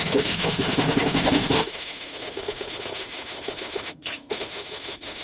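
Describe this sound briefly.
Wet sandpaper rubbed by hand over the painted metal of a van's door frame, in quick back-and-forth strokes, sanding chipped paint back smooth.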